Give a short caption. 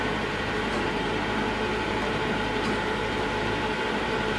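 Hakki Pilke OH60 firewood processor, run off a Massey Ferguson 1020 tractor, sawing and splitting slab wood into stovewood. The machine runs steadily, with several short, louder bursts as pieces are cut.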